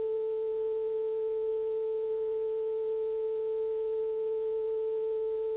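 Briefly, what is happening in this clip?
Television closedown tone.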